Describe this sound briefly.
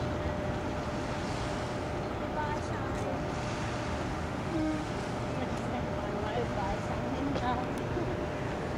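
Steady rush of turbulent river water released through the dam's open floodgates, with wind buffeting the microphone and a thin steady hum running underneath.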